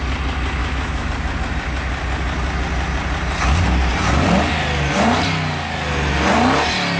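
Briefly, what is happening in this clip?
Rover V8 engine idling steadily.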